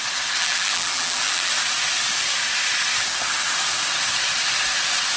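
Sweet potato stems sizzling in oil in a wok as they are stir-fried, a steady hiss while the remaining water cooks off.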